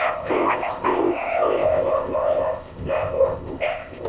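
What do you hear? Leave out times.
A pack of stray dogs barking and yelping frantically, many voices overlapping with no break, as they confront and drive off a wild bear.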